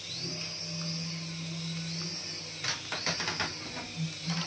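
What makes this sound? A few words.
toy helicopter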